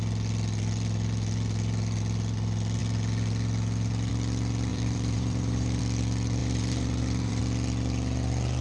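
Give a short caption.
Drag-race car's engine running with a rough, choppy beat.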